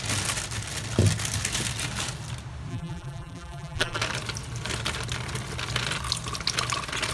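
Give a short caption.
Kitchen tap running, water splashing as vegetables are rinsed by hand, with a few knocks of handling.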